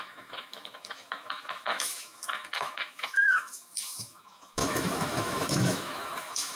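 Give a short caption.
Kittens' claws clicking and tapping on the floor as they walk and tussle: a scatter of light, irregular clicks.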